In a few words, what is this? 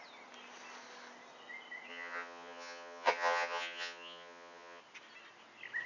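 bird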